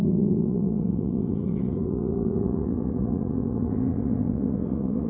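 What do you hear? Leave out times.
Large planetary gongs played continuously with padded mallets: a dense, sustained wash of overlapping low ringing tones with no distinct strikes.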